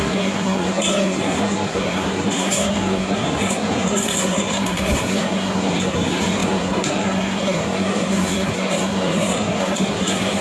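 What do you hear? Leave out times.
Forks and spoons clinking and scraping on steel plates, with a few sharp clinks, amid the mouth sounds of eating and slurping spicy noodles. A steady low hum runs underneath.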